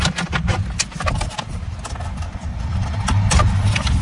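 Plastic wiring-harness connectors and loose cables clicking and rattling as they are handled and plugged into the back of an aftermarket car radio, with a few sharper clicks, over a low steady rumble.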